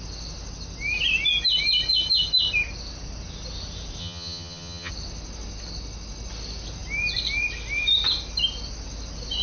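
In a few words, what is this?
songbird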